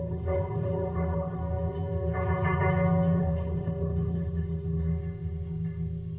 Coop Himmelb(l)au railing test, Vienna
testing the metal railing on a Coop Himmelb(l)au building in Vienna
Vienna, Austria, 7 August 2011